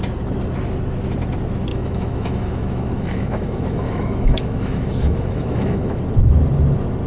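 Inside a lorry cab on the move: the truck's engine and road noise make a steady low rumble, with a sharp knock a little past halfway and a louder low thump about two-thirds through.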